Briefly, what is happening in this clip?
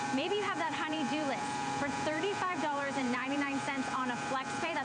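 Kärcher Follow Me 1800 PSI electric pressure washer running steadily, its motor whine under the hiss of the spray inside a clear plastic column, with people talking over it.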